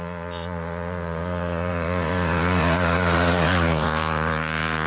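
A motorcycle passing at speed: its steady engine note grows louder as it approaches, drops in pitch as it goes by about four seconds in, and then fades as it moves away.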